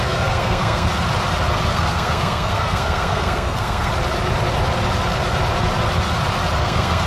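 Steady, loud rumbling noise with a heavy low end and no clear notes or beat.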